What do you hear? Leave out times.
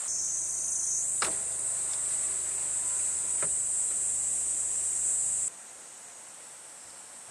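Summer insects chirring steadily in a high-pitched drone, with a few light knocks and clicks as sunshades are fitted to the car windows.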